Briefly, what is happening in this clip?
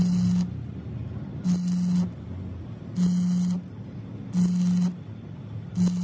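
Stick (arc) welding on the broken teeth of a truck differential gear.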